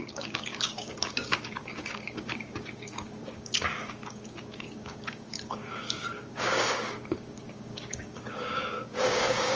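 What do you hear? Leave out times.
Close-up chewing of a mouthful of pho: soft, wet mouth clicks throughout, with a few louder bursts of noise now and then.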